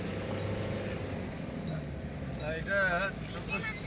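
Steady low drone of a car's engine and road noise, heard from inside the cabin while driving. A faint pitched hum fades out during the first second and a half.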